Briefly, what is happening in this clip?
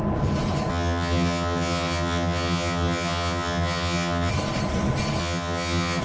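Steady low rumble and machine hum of an ATM lobby.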